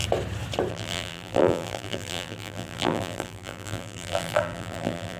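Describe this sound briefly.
Silicone spatula stirring thick cake batter in a metal bowl, with irregular soft taps and scrapes against the bowl.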